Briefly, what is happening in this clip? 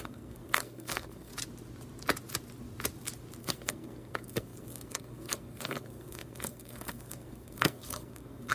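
Homemade paper-and-tape pop-it fidget toy being pressed with the fingers: a long run of faint, irregular crinkly clicks as the paper bubbles flip in and out. Made of paper, the bubbles give only a small pop rather than a real pop-it snap.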